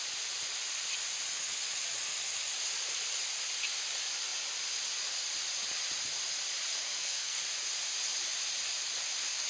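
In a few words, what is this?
waterfall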